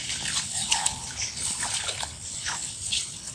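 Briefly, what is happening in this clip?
Shallow muddy water splashing and trickling in a run of short splashes as hands and feet stir it while wading and groping for fish.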